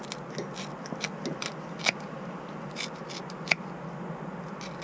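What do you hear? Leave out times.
Kitchen shears snipping and clicking as redear sunfish are cut and cleaned: scattered sharp clicks through most of it.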